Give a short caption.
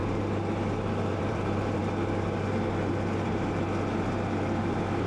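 John Deere 4020 tractor engine running steadily while pulling wagons, heard from the cab.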